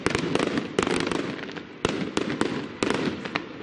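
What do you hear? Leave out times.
Fireworks display.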